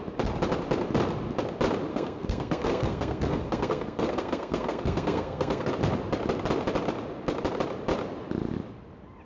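Fireworks display firing a rapid barrage of bangs, several a second, from aerial shells and crackling stars. The barrage dies away near the end.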